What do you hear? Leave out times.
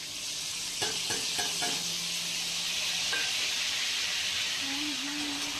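Garlic-ginger-chilli paste hitting hot oil in an aluminium kadhai and sizzling loudly as it is stirred with a metal slotted spatula. It bursts into a sizzle at once.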